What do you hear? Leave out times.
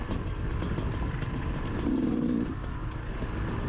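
Off-road dirt bike engine running under load while being ridden, with a constant low rumble underneath; the engine note climbs sharply a few times as the throttle is opened.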